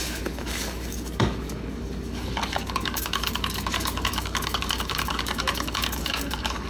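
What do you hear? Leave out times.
A few separate clicks and one sharp knock.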